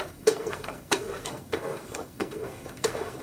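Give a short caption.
Singer Heavy Duty household sewing machine stitching a zipper tab in several short runs, starting and stopping, with sharp clicks in the pauses between runs.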